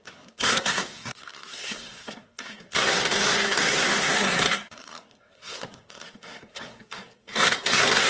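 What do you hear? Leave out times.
Corded electric drill boring into the wooden roof ridge of a birdhouse. It runs in several short loud bursts.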